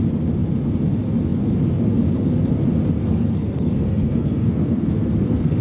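Steady low rumble of a jet airliner's engines and rushing air, heard inside the passenger cabin in flight.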